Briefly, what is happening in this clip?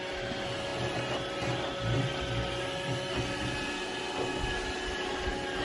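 Robot vacuum cleaner running: a steady motor and brush hum with several held tones over a hiss.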